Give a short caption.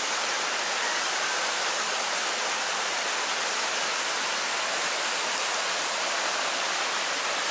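Horcones River rushing over boulders and small cascades: a steady, even rush of water.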